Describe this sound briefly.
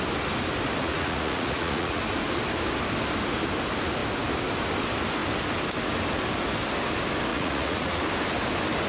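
Fast mountain river rushing over rapids: a loud, steady wash of water noise with no break.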